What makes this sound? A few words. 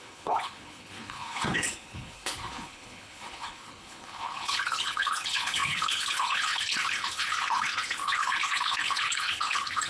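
liquid pouring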